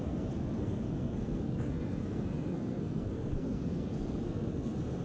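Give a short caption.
Metal detector beeping over and over in short pitched tones as the coil is swept over a buried target, which signals the coin in the hole.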